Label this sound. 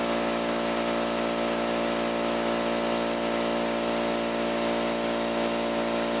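electric motor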